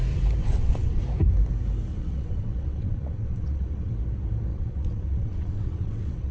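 Steady low rumble of a car heard from inside the cabin, with a short knock at the start and a louder thump about a second in.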